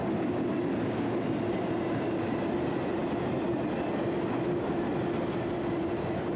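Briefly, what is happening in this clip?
Freight train of autorack cars rolling past close by: steady loud rumble of steel wheels on rail with a steady hum.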